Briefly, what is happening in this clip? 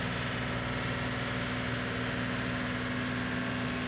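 John Deere 3038E compact tractor's three-cylinder diesel engine running steadily while the front loader works pallet forks under a load.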